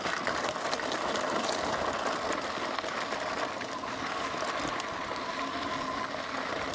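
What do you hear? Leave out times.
Lectric XP 3.0 e-bike riding a bumpy dirt trail downhill: steady tyre noise over the dirt and gravel, with rattling from the bike over the bumps and a faint wavering whine.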